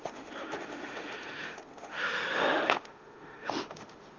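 Soft breathing and rustling in two or three short stretches, about a second each, as a wooden strip is handled and held in place against the roof edge. No hammer blows.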